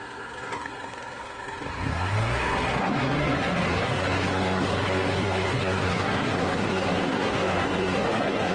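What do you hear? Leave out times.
Heavily loaded timber truck's diesel engine revving hard as it forces its way through a deep mud rut.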